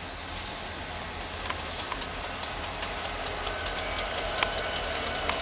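Freight train passing close by: steel wheels clicking over rail joints from about one and a half seconds in, over the low rumble of a diesel locomotive's engine that grows louder as the unit draws alongside.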